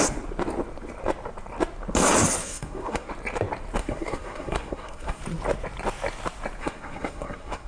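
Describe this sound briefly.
A person slurping hand-cut kalguksu noodles in several loud rushing pulls.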